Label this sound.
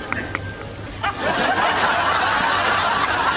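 laughter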